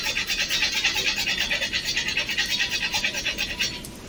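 Nutmeg being grated on a stainless-steel hand grater, a run of quick, even rasping strokes that stops about four seconds in.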